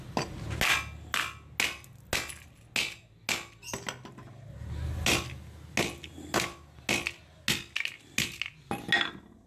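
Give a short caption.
Sledgehammer repeatedly smashing an iPhone on a concrete floor.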